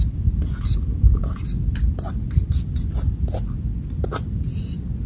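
A spoon scraping and knocking against the inside of a stainless steel pot as food is stirred, in short irregular strokes, over a steady low rumble.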